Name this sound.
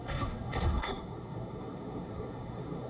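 fork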